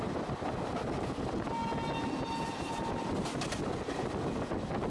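Indian Railways express train running, heard from on board: a steady rumble of wheels and rushing air. A horn sounds as one steady note for about a second and a half near the middle, followed by a few sharp knocks.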